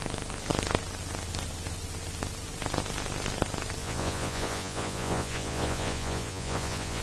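Crackling surface noise of an old recording: a steady hiss with scattered clicks over a low, steady hum.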